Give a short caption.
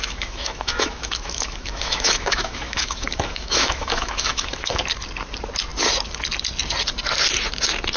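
Close-miked eating of spiced crayfish: irregular crunches and sharp cracks of shell being peeled by hand, with biting and chewing in between. A steady low hum runs underneath.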